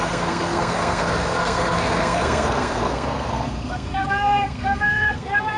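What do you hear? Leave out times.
Electric blender motor running steadily while blending grapes into juice.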